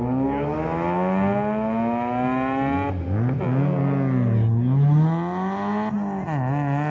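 High-performance car engine under hard acceleration. The revs climb steadily for about three seconds, drop sharply at a shift or lift, then fall and climb again, with another quick dip in pitch near the end.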